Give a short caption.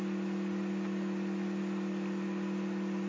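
Steady electrical hum with a few constant low tones over faint hiss, the background hum of the recording, with no other sound.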